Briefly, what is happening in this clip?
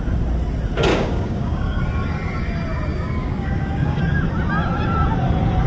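Wind rushing over the microphone on a descending tower swing ride.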